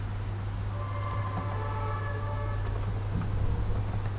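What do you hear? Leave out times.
Typing on a computer keyboard.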